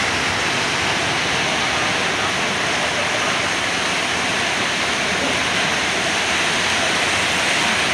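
Heavy rain pouring down, a steady dense hiss, heard from under a corrugated sheet-metal roof.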